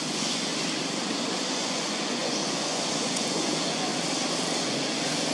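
Steady outdoor background noise, an even, constant hum with no distinct events standing out.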